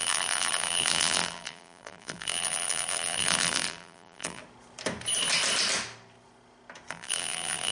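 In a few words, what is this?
impact wrench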